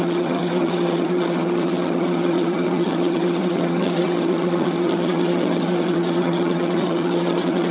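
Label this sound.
jet airliner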